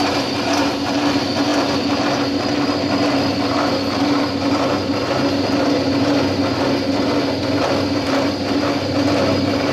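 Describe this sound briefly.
Automatic milling machine running steadily as it cuts a large steel roller: a continuous motor hum with a steady high tone over a fast, dense rattle from the cutting.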